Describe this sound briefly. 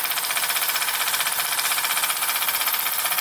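Mamod ME3 model steam engine running steadily on the bench with a fast, even beat and a hiss of exhaust steam, turning a three-bladed brass propeller in the air.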